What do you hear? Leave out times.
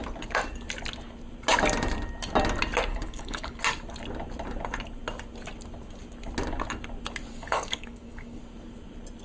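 Metal spoon clinking and scraping against a metal pot while pieces of mutton are stirred in water for blanching.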